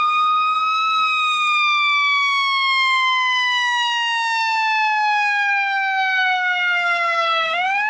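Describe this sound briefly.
Fire engine siren wailing in long, slow sweeps.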